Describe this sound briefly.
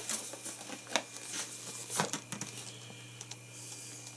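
Cardboard carton and packing paper being handled as a boxed camcorder is lifted out.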